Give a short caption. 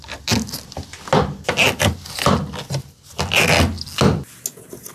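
Metal toggle clamps snapped down and a knife blade handled in a wooden jig.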